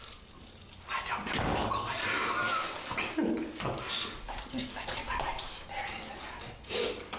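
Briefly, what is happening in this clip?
A dog whining and yipping in short gliding cries, several times, mixed with clicks of a key in a door lock and the door being opened.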